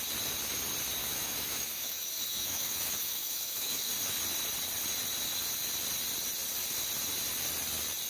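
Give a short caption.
Angle grinder fitted with a diamond core bit cutting a round hole in ceramic floor tile: a steady high whine over a grinding rasp, dipping briefly a few times.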